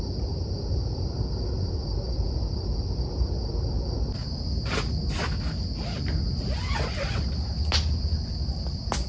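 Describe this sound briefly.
Steady high-pitched chorus of night insects.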